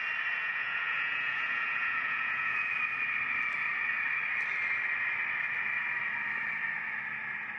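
Sound decoder in an HO scale GP60 model diesel locomotive playing a steady diesel engine whine, several tones together that slowly fall in pitch. It fades from about six and a half seconds in.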